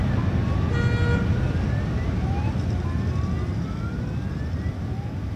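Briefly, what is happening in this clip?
Emergency-vehicle siren sweeping up and down in pitch over a low traffic rumble, fading slowly.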